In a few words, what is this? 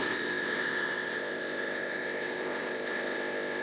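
nitro engine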